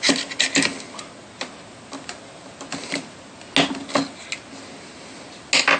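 Glock polymer magazine base plate clicking and snapping as it is pushed and worked by hand. There are scattered light clicks, then sharper snaps about three and a half seconds in and again near the end.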